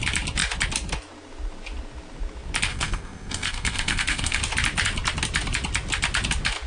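Typing on a computer keyboard: a quick run of keystrokes, a pause of about a second and a half with a single stray key, then a longer run that stops shortly before the end.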